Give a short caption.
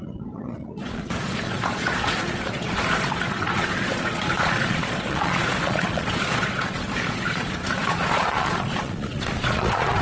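Hands sloshing and splashing water in a plastic tub, with handfuls of dry roasted dirt crumbled and dropped into the muddy water, pattering and splashing in uneven surges.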